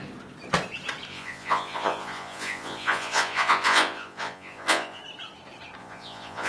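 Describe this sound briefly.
Scattered clicks and light metallic clinks of a small metal hook latch being handled and fitted on a wooden door frame.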